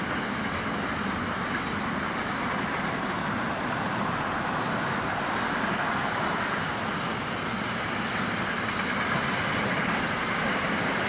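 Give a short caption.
Container wagons of a long freight train rolling past at speed: the steady noise of steel wheels running on the rails.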